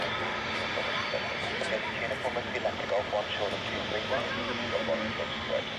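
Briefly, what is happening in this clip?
Avro RJ100 jet airliner's four LF507 turbofan engines giving a steady whine at low power as it rolls slowly along the runway after landing.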